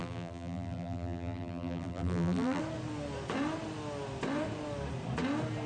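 Car engine idling, then revved repeatedly about once a second from roughly two seconds in. Each rev climbs quickly in pitch, ends in a sharp crack at its peak, and falls back.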